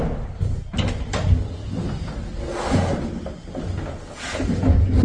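Footsteps on a wooden staircase and floor: irregular knocks and creaks of the boards, the heaviest near the end.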